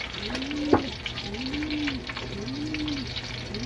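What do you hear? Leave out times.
Hotdogs sizzling and crackling in hot oil in an aluminium wok, with metal tongs scraping and clinking against the pan as they are turned.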